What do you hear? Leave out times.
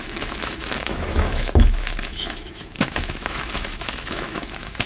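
Hands crushing crunchy blocks of reformed gym chalk into loose powder: a steady run of dry crunches and crackles.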